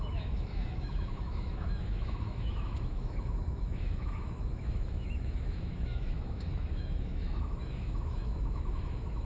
金龍湖, Xizhi Dist., 新北市 - Bird calls
Bird calls, Morning at the lakes
Binaural recordings, Sony PCM D50
New Taipei City, Xizhi District, 金龍湖環湖步道, 16 July 2011, ~06:00